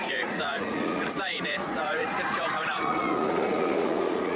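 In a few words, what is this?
roller coaster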